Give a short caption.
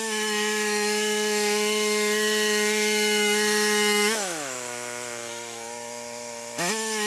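Frontier OS27 bandsaw sawmill's small gas engine idling.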